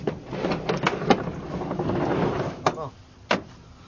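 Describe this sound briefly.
Aluminium Alumacraft john boat being flipped and slid onto a pickup truck's bed.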